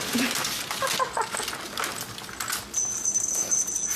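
Ferrets at play: scattered light clicks, clatter and rustling. A thin, steady high-pitched whine starts about three seconds in.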